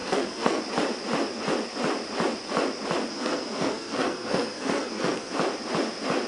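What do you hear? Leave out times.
Display sounds of a male superb bird-of-paradise courting a female: a few scattered calls.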